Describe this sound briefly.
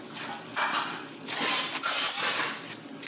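Spoon stirring a mixture of raw rice, ground beef and tomato sauce in a metal bowl: wet scraping and clinking against the bowl.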